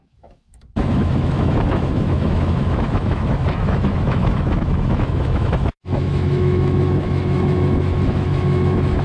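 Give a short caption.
Boat's outboard motor running at a steady speed.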